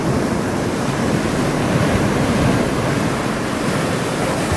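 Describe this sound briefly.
Ocean surf.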